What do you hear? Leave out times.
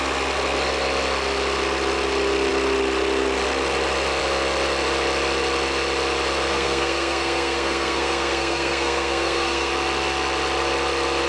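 A short clatter of knocks.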